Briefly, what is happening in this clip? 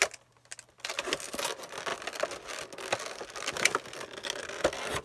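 Stiff clear plastic blister packaging being handled and flexed, crinkling and clicking irregularly.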